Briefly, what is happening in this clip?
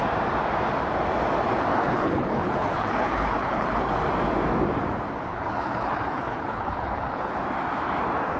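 Motorway traffic.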